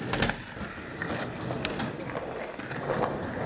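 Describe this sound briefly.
Skateboard wheels rolling on concrete, with many sharp clacks of the board popping, striking ledges and landing.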